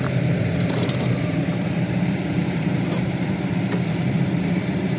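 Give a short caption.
A vehicle engine idling steadily, with a few short knocks and scrapes from a plastic shovel working through loose grain feed.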